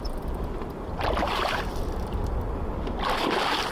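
Hooked bighead carp thrashing at the water's surface beside the boat, splashing twice: about a second in and again just after three seconds.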